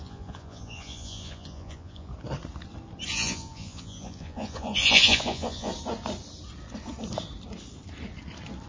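Baby macaque eating a banana: wet chewing and lip-smacking, a quick run of small clicks for a couple of seconds in the middle. Two brief rustling hisses stand out as the loudest sounds, a third of the way in and just past halfway, as the banana peel is pulled and handled.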